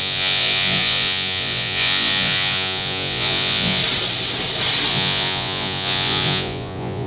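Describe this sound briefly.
The 1922-built JNR Class 8620 steam locomotive No. 58654 blowing off a loud, steady hiss of steam.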